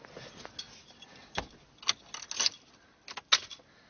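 A bunch of keys jangling, with a few sharp irregular clicks and knocks as the keys are handled at the driver's seat. The loudest click comes about three and a half seconds in.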